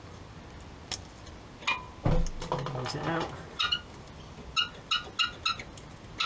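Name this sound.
brake caliper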